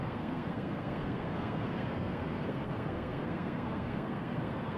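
Steady rush of breaking sea surf mixed with wind buffeting the camcorder microphone.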